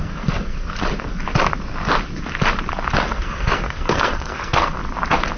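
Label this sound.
footsteps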